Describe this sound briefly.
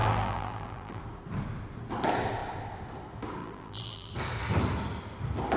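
A squash rally.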